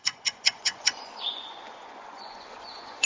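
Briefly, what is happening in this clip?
Birds singing over a steady rushing background like running water.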